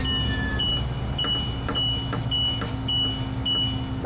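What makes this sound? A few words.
warning beeper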